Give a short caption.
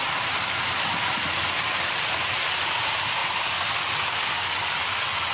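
Model InterCity 125 (Class 43 HST) train running past close by on the layout track: a steady rushing rattle of its wheels and motor.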